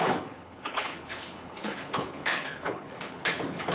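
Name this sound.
hacksaw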